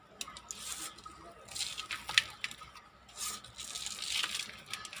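Handfuls of loose, dry potting soil scooped up and dropped into a pot around a thuja's root ball, making dry crumbling, rustling sounds in several short spells.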